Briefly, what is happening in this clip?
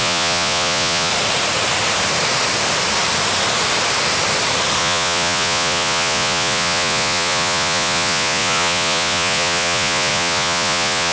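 Waterfall rushing steadily, an even, unbroken noise of falling water.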